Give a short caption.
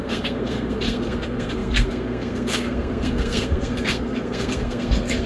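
Two 8-week-old Labrador puppies play-wrestling and mouthing a plush duck toy on a blanket: faint, irregular scratching, rustling and small clicks from paws, claws and teeth, over a steady low hum.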